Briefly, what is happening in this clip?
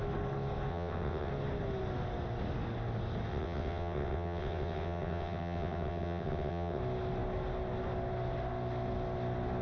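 Small boat's outboard motor running steadily under way.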